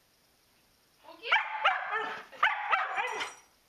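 A dog barking: a quick run of several high-pitched barks starting about a second in and lasting about two seconds.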